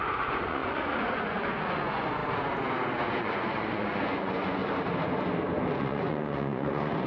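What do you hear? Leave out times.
Jet noise from a formation of Aermacchi MB-339 trainers, each with a single turbojet, flying low overhead.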